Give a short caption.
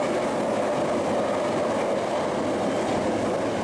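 Hankyu Kyoto Line electric train passing through the station at speed without stopping: a loud, steady rush of wheels on the rails.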